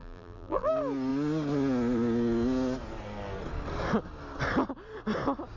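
KTM 85 SX single-cylinder two-stroke dirt bike engine under throttle: the revs climb about half a second in and hold high for about two seconds, then fall away into several short throttle blips before it settles.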